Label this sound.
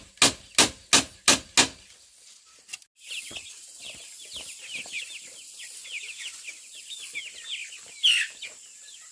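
chicks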